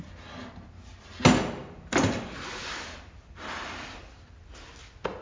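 Baltic birch plywood parts being handled and set down, knocking against each other and the metal base: two loud wooden knocks about a second in, then lighter knocks near the end, with scraping and rustling between.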